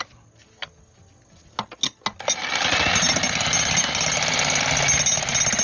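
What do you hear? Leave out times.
A few sharp metallic clicks as a flat chisel bit is fitted into a corded electric jackhammer.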